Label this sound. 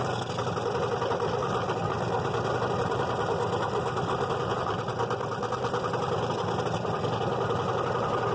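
scroll saw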